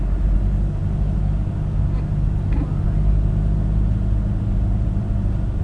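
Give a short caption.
Engine and road noise of a moving vehicle heard from inside its cabin.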